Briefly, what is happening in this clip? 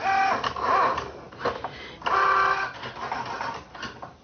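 Cricut Joy cutting machine cutting cardstock.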